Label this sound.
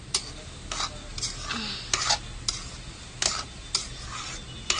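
spoon stirring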